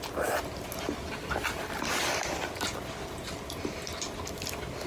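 A child eating yakisoba noodles: slurping and chewing in short bursts, about half a second in and again around two seconds in, with a few faint clicks in between.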